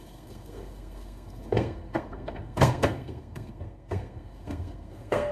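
Kitchen clatter: a handful of sharp knocks and clacks of things being handled, starting about one and a half seconds in.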